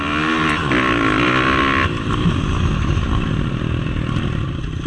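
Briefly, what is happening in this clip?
Dirt bike engine revving up and falling back again and again as the bike is ridden over a rough stubble field, with a rushing noise over the microphone and scattered clattering knocks from the bumpy ground.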